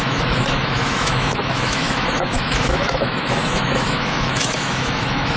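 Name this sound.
coffee grinder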